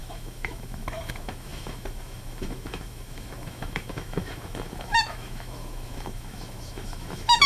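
Squeaker in a plush dog toy squeaking as a bulldog puppy chews the toy and a hand squeezes it: once about four and a half seconds in, then a quick run of several squeaks, and once more near the end. Faint rustling and chewing sounds come between the squeaks.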